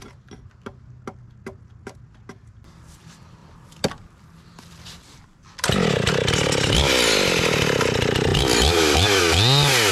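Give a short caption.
60cc Husqvarna chainsaw ripping a log lengthwise along a lumber cutting guide.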